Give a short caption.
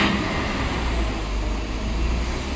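Caterpillar wheel loader with a snow blade.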